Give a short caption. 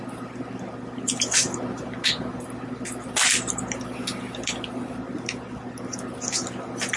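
Plastic sauce sachet from a Samyang Buldak hot-chicken cup ramen handled close to the microphone.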